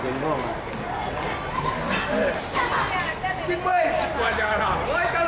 A group of elderly people chatting, Rode NT4, Sony Hi-MD MZ-RH1